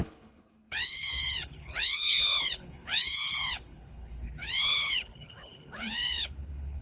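Young kittens meowing during bottle feeding: five loud, high meows, each rising then falling in pitch, the first about a second in and the last two shorter and quieter.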